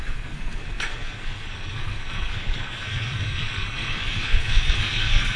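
Mountain bike descending a dry dirt trail at speed: wind buffeting the bike-mounted camera's microphone, with tyre noise and bike rattle, a sharp knock about a second in, and the hiss getting stronger over the last couple of seconds.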